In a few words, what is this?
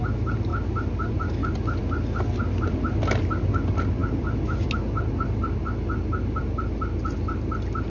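chirp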